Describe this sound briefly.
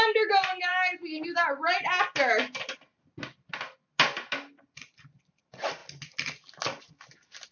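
Hands handling a hockey card box and its packs: a string of short, scattered clicks, taps and crinkles of card and packaging.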